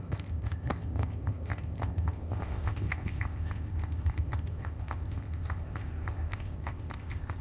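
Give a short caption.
Kitten lapping water from a ceramic bowl.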